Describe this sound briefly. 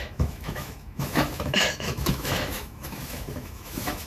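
Irregular scraping, rustling and knocks as a kitten bats at a wand toy from inside a cardboard box, paws and toy striking the cardboard.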